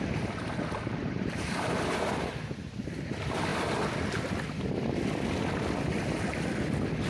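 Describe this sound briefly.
Small, gentle Black Sea waves lapping and washing over a sandy shore in shallow water.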